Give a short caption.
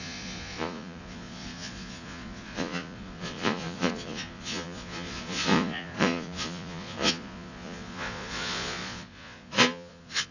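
Split kindling being placed into a small stainless-steel wood stove's firebox, the sticks knocking and clinking against the metal and each other in an irregular string.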